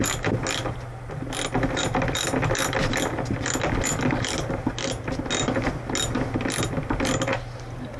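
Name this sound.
ratchet wrench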